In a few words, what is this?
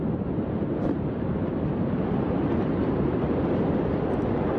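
noise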